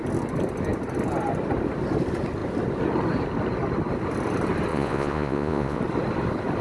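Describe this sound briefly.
Steady wind noise on the microphone over a boat's engine running and the sea washing along the hull.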